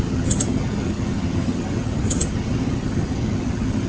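Computer mouse clicking through software settings: two faint double clicks about a second and a half apart, over a low steady hum.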